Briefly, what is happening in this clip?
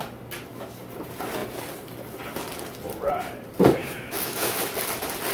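Cardboard subscription box being opened.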